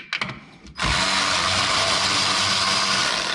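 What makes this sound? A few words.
cordless ratchet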